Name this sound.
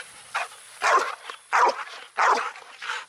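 dog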